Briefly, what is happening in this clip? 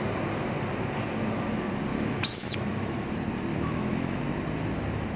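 Road traffic on a steep hairpin bend: a loaded heavy diesel lorry's engine labours round the turn, and motorcycles and cars pass.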